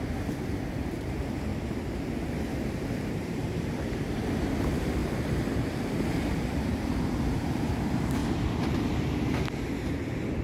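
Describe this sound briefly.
Ocean surf breaking on a rocky shore.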